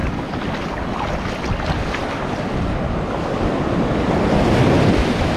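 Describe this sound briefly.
Ocean surf breaking and washing up the sand.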